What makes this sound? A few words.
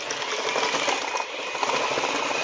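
robot motor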